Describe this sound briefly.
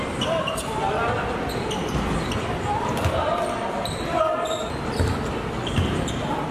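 Basketball bouncing on an indoor court during play, with players' short indistinct shouts and calls throughout, in a large hall.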